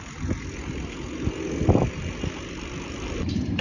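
Bicycle rolling over pavement and then rough sandy ground: a steady low rumble, with a few short knocks and rattles from bumps, the loudest about two seconds in.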